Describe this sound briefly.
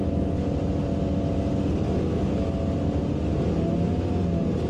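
Inside an Orion VII NG hybrid bus under way: its Cummins ISB diesel and BAE HybriDrive hybrid drivetrain running steadily, several droning tones that waver slightly in pitch over constant road rumble.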